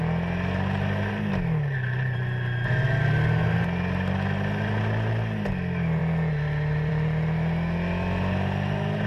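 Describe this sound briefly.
Motorcycle engine accelerating through the gears at road speed.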